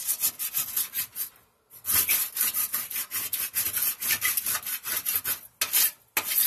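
A small tool scraping and poking at a charred burn spot on a microwave oven's floor, burnt in by a microwaved metal scouring pad: quick rasping strokes with a few brief pauses.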